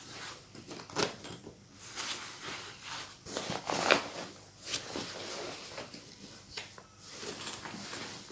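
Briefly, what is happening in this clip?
Victorinox Altmont laptop backpack being handled: zippers running and fabric rustling in a string of short bursts.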